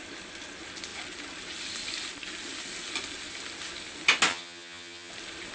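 Sliced onions, green chillies and chilli powder sizzling in hot oil in a frying pan as a spatula stirs them, with a couple of sharp knocks a little past halfway.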